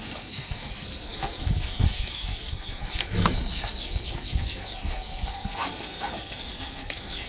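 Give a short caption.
Small birds chirping throughout, with many quick high falling calls, over scuffling and knocks from French bulldog puppies playing.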